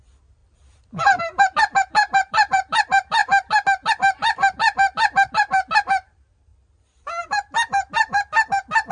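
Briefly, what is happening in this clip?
Snow goose calling.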